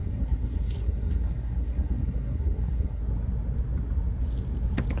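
Steady low room rumble, with a few faint clicks near the end from keys being typed on a computer keyboard.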